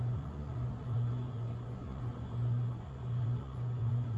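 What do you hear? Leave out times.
Electrolux LAC17 washing machine running.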